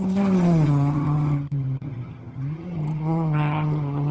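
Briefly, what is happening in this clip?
Rally cars driven hard on a gravel stage, one after another. Their engines rev up and fall back again and again through gear changes and lifts.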